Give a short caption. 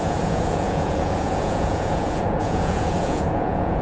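Compressed-air paint spray gun hissing in long passes.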